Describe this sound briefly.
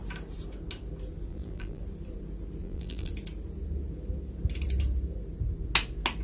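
Torque wrench ratchet clicking in short quick runs as a new cylinder head bolt is drawn down for the first 10 Nm stage.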